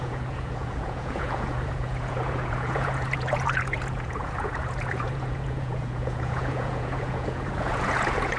Plage de la pointe de l'Ardre pas de vent sur le lac, un bateau à moteur passe, plusieurs minute après l'onde aquatique de sa trainée vient faire déferler des vagues sur le rivage.